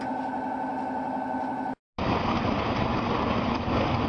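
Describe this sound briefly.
Nut slicing machine running with a steady mechanical hum.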